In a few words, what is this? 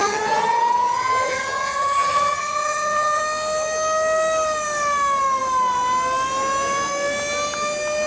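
siren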